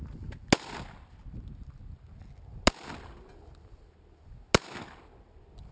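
Three shots from a Rock Island Armory GI M1911A1 .45 ACP pistol, fired singly about two seconds apart, each followed by a short echo.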